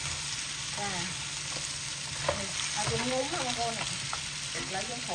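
Sea crab pieces sizzling steadily in hot oil in a nonstick wok while a spatula stirs and tosses them, scraping across the pan in several short strokes, with one sharp click about two seconds in.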